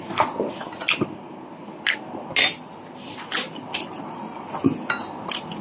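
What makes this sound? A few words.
cutlery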